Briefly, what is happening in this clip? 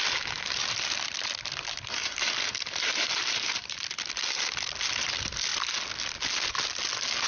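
Plastic Maggi instant-noodle wrappers crinkling as packets are opened and emptied, mixed with dry noodle cakes being handled and dropped into a steel bowl. The crinkling is dense and continuous, with a few short pauses.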